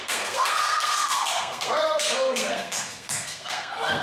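Children's high voices calling out over a run of irregular sharp claps and taps from small hands.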